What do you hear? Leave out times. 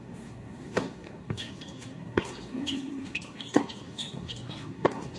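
A tennis rally on a hard court.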